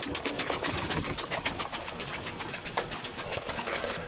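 Hand ratchet wrench clicking in quick, even strokes, about eight clicks a second, as it turns a 12 mm bolt on a coilover's brake-line bracket.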